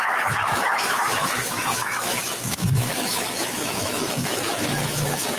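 Audience applauding in a large hall, dying away about one and a half seconds in and leaving a low hubbub of people moving and talking.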